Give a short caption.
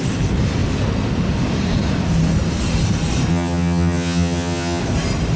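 Union Pacific double-stack intermodal freight train rolling past steadily, a continuous rumble of wheels on rail with a clickety-clack over the joints and thin, high wheel squeal.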